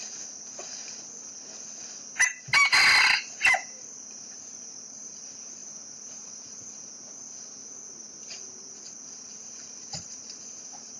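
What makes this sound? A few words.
rooster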